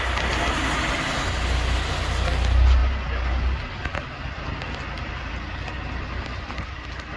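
Motor vehicle engine rumble that swells to its loudest about two and a half seconds in, then falls away to steadier, quieter road and traffic noise.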